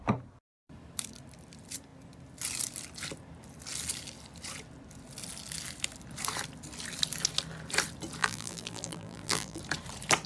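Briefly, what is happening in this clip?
Slime being pressed, poked and squeezed by hand, with dense runs of quick crackles, clicks and squelches.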